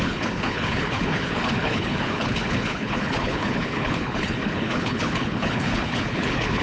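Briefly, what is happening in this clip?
A train rolling steadily along the rails: an even, continuous running noise of wheels on track with no horn or stops.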